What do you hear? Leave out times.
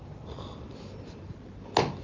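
Three sharp plastic clicks as a cosmetic gel tube and its cap are handled.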